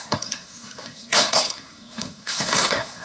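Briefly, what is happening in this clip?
Handling noises of small school supplies: a few clicks and knocks.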